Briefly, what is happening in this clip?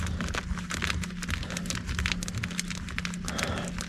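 Rustling, scraping and small clicks of hands and a jacket sleeve working among a wiring harness and hoses behind a diesel engine, over a steady low hum.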